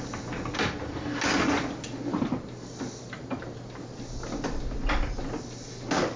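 A solar panel and its mounting brackets knocking and scraping against a car's roof rails as it is set in place for a test fit. The knocks are irregular, with the loudest about a second in and more clatter near the end.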